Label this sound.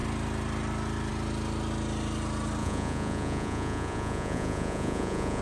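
excavator engine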